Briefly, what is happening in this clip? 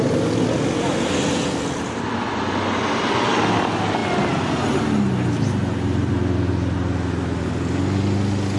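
Ferrari 612 Scaglietti V12 with a custom exhaust, loud, revving and pulling away several times. The pitch climbs in short rising runs, with steadier running between.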